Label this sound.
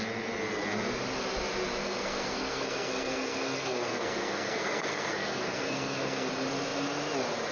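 vacuum cleaner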